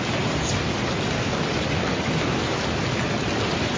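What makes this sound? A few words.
rain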